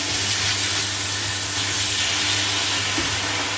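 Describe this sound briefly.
Braising steaks sizzling steadily as they brown in their own fat in a dry frying pan.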